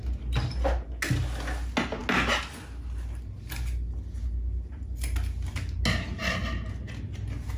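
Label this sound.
sewing machine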